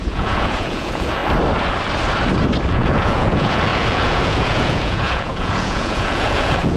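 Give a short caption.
Black Crows Atris skis carving fast on hardpack groomed snow.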